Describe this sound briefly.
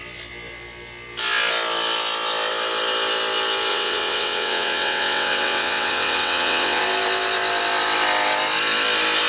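Small tabletop wet tile saw running, its blade cutting through ceramic subway tile.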